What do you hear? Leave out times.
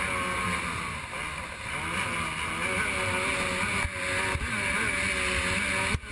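A stock outboard hydroplane's outboard racing engine running hard at speed, heard from on board over the hiss of wind and water. Its pitch holds steady.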